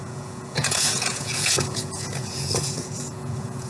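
Paperback book being handled and turned around: short bursts of paper rustling and light knocks, about a second in and again shortly after.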